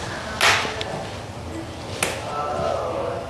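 Two sharp clicks, about half a second in and again about two seconds in, as small tablets are snapped in half by fingertip pressure on their ends against a hard countertop.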